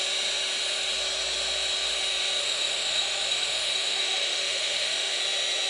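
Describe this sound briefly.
Handheld craft heat tool running steadily while drying a wet card panel: a constant whine over a rush of blown air.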